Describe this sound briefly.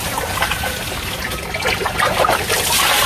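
Water trickling from a bamboo pipe into a basin and splashing as meat is washed by hand.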